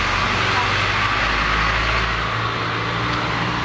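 Motor vehicle engine running, a steady low hum over road-traffic noise; the deepest rumble falls away about two and a half seconds in.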